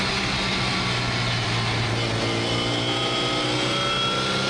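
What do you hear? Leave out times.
MGA's four-cylinder engine racing under load, heard from inside the car.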